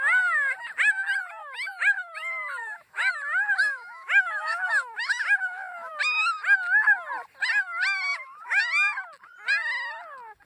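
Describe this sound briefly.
A litter of young puppies howling and whining together: several high, wavering cries overlapping without a break.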